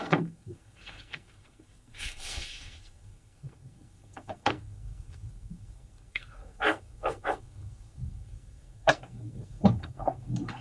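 Handling noises from a vinyl record and portable record player: a dozen or so scattered light clicks and knocks, with a short rustle about two and a half seconds in.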